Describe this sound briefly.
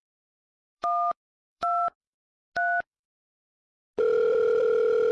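Mobile phone keypad tones.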